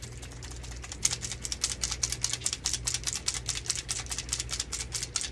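Small needle-tip applicator bottle being shaken, the BB mixing balls inside clicking against its walls in a fast, even rattle of about six or seven clicks a second, starting about half a second in. The shaking mixes TLP pigment into alcohol to make an alcohol ink.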